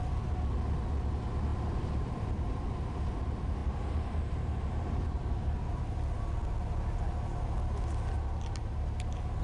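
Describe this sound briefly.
Cessna 172's piston engine and propeller running steadily, heard inside the cabin as a loud, unbroken drone with a steady high whine over it.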